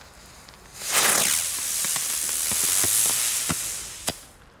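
Funke Feuerfalke fire-bird firework flying up with a loud hiss for about three seconds, with a few single pops. Near the end its crackle effect goes off as a quick burst of many sharp crackles.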